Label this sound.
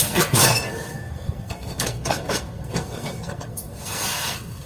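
liquid pouring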